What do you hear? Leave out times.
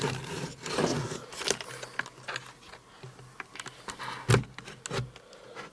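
Handling noise: scattered clicks, scrapes and rustles as a handheld camera and a device are moved about on a tabletop.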